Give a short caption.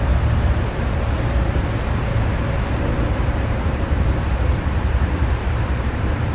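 Steady low outdoor background rumble.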